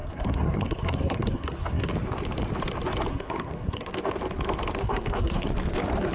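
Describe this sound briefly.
Fat 20-inch e-bike tyres rolling over a rough dirt trail, with the bike rattling and knocking over bumps and wind on the microphone.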